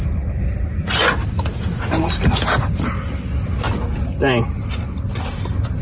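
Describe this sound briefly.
Insects in the marsh grass giving a steady high-pitched drone.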